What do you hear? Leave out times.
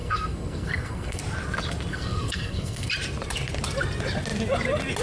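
A takraw ball being kicked back and forth in play.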